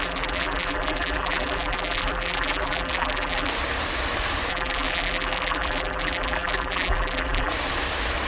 Heaton Park, Ouseburn Rd, Newcastle upon Tyne, UK - Beech Trees in Heaton Park
Walking Festival of Sound
13 October 2019
Beech Trees, rain. Walking underneath trees. Inside a hollow tree. aeroplane overhead.
North East England, England, United Kingdom